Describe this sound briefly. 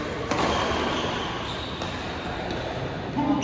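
Badminton rackets striking a shuttlecock in a rally: several sharp hits.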